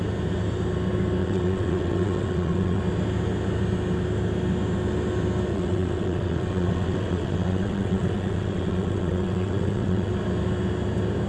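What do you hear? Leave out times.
Steady machinery drone from a large moored cargo ship.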